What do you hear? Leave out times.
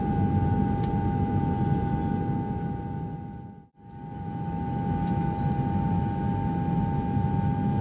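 Steady cabin noise of a jet airliner in flight: a low rushing rumble with a steady hum on top.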